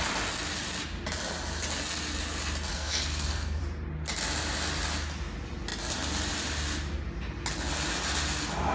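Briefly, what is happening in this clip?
Arc welding of steel fence tubing.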